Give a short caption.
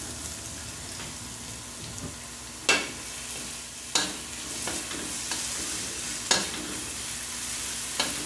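Sliced chillies, shallots and garlic sizzling in hot oil in a stainless-steel wok, with a metal spatula scraping and tapping against the pan at irregular intervals as the spice base is stir-fried.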